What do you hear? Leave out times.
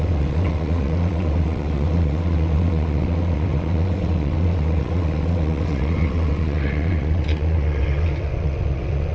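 Excavator's diesel engine running steadily at low revs, heard from inside the cab.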